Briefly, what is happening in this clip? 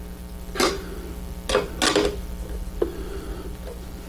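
About half a dozen sharp, irregularly spaced metallic clicks and taps as the nuts on the U-bolts clamping an analyzer mounting bracket to a metal handrail are tightened down with hand tools. A steady low hum runs underneath.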